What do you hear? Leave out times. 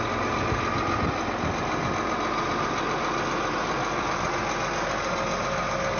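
John Deere tractor's diesel engine running steadily, heard from inside the cab, with a steady whine over the engine note.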